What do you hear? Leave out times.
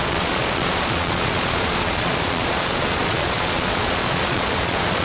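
Steady rush of Ramona Falls, a tall cascading waterfall.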